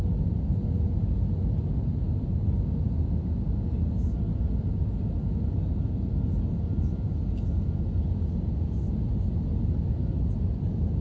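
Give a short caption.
Airbus A320 cabin noise heard from a window seat: a steady low rumble of engines and rushing air, even throughout.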